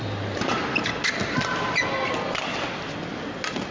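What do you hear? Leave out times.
Badminton rally in a large arena.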